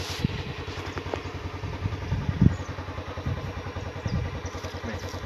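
An engine idling steadily, a rapid, even throb, with a few light knocks, the loudest about halfway through.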